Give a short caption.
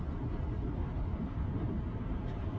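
Steady wind rumble on the microphone and road noise from a moving bike, with passing traffic.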